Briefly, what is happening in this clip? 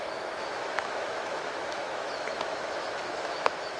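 Steady rushing of a swollen river pouring through a weir at a mill, with a few sharp clicks and faint high chirps over it.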